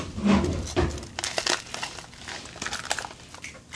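A small foil drink-mix sachet crinkling and crackling in the hands as it is opened, in irregular rustles.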